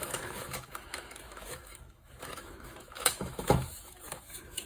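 A plastic packaging bag and a stapled paper label being handled and pulled apart: soft rustling with scattered light clicks, the sharpest a little over three seconds in and another soon after.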